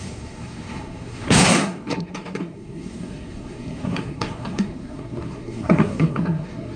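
A wooden toy kitchen cupboard door bangs shut about one and a half seconds in, the loudest sound, followed by lighter knocks and clatters of the toy kitchen being handled around four and six seconds in.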